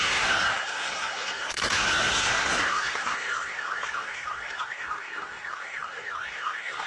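A car crash heard as two loud bursts of crunching noise, one in the opening second and another about one and a half seconds in. A car alarm then wails up and down, about two and a half sweeps a second.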